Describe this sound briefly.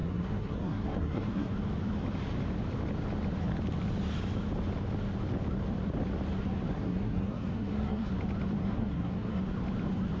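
Emergency vehicle siren wailing in a fast, repeating up-and-down yelp, heard from a moving motorcycle over its steady engine and wind rush.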